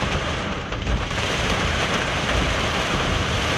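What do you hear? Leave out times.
Heavy rain beating on a car's roof and windscreen, heard from inside the cabin while driving on a wet road.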